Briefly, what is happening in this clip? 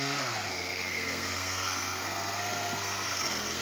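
Chainsaw running at high revs, bucking logs into firewood rounds. Its pitch dips several times as the chain bogs down in the cut.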